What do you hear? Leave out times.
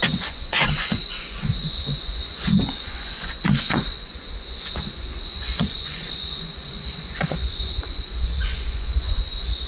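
A steady, high insect chorus of crickets chirring.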